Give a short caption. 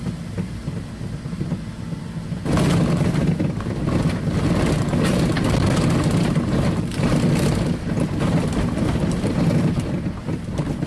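Car driving slowly, heard from inside the cabin, its engine running steadily.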